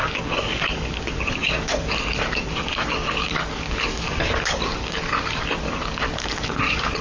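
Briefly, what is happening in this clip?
Close-miked mouth sounds of eating grilled mackerel and white rice: wet chewing and smacking clicks, with a few louder crunchy bites.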